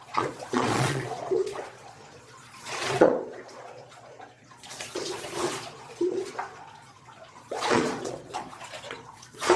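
Water from a handheld shower sprayer splashing over a wet dog's coat and into the bathtub, swelling and fading in bursts as the spray is moved while rinsing out conditioner.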